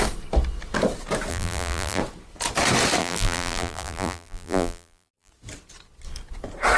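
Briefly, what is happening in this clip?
Plastic shrink-wrap crinkling and tearing as a sealed 2023 Absolute Football trading-card box is unwrapped. The cardboard mini boxes inside are handled and set down on the table with light knocks. The sound comes in several spells of rustling.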